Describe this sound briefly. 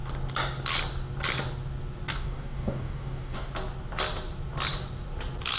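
Hand socket ratchet clicking in short runs with pauses between them as intake manifold bolts are run down and snugged before torquing.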